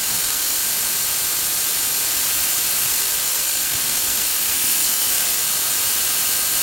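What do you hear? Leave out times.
Steady static hiss.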